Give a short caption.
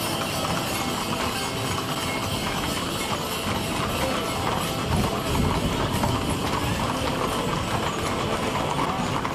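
Hooves of harnessed carriage horses clip-clopping on an asphalt street as the carriages pass, steady throughout, with people talking in the background.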